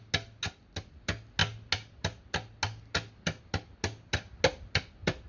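Steady run of sharp knocks, about three a second, from the ground being struck over and over above a buried vibration sensor to imitate a passing train's vibration.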